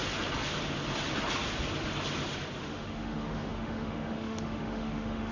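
Boat engine running steadily, a low hum under a hiss of wind and water noise. The hum changes pitch slightly about two and a half seconds in.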